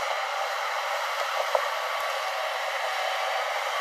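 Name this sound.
excavator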